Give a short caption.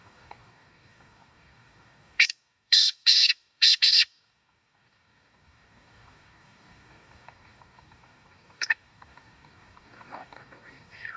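Black francolin calling.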